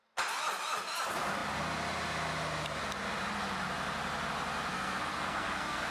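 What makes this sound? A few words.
motorcycle engine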